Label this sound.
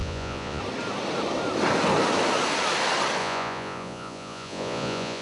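waves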